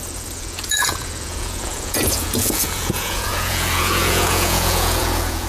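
A car passing on the road, building up and fading away in the second half, over a steady low rumble. About half a second in comes a ringing clink of a steel cup or glass, and a few more knocks of utensils follow.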